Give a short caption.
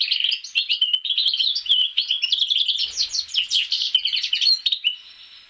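A caged canary singing long, fast runs of twittering and trilling notes, with a couple of brief pauses.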